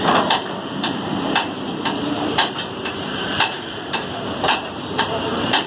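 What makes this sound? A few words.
hammer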